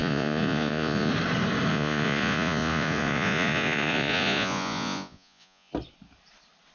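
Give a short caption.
Handheld gas torch burning with a steady hiss as it heats the bearing seat of an aluminium two-stroke crankcase half, warming it to take the bearing.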